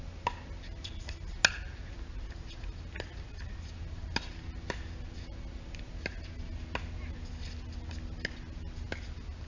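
Pickleball paddles striking a hard plastic pickleball in a rally: a run of sharp, irregularly spaced pops, the loudest near one and a half seconds in, over a faint steady hum.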